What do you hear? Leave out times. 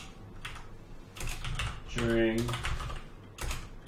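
Typing on a computer keyboard: runs of quick keystrokes with short pauses between them.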